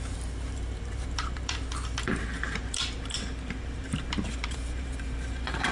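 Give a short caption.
Scattered clicks and light knocks of hands handling a 3D-printed plastic frame and its wires, over a steady low hum.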